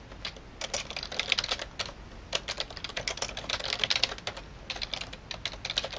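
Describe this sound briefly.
Computer keyboard typing.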